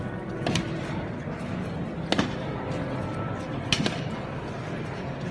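Sharp knocks at a slow, even pace, about one every second and a half, over a steady background hum.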